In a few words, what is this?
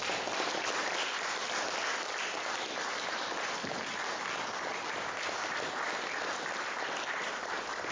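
audience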